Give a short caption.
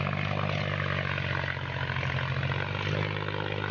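Diesel tractor engines working under load while pulling fully loaded soil trolleys.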